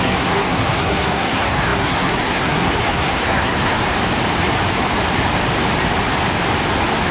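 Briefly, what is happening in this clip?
Steady, even hiss of water, with no distinct chewing or other sounds above it.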